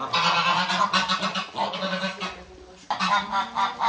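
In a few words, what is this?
goose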